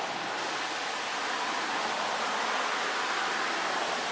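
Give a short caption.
Steady rush of river whitewater tumbling below a low dam.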